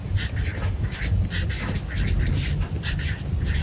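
Marker pen scratching across paper in short, quick, irregular strokes as letters are written; faint.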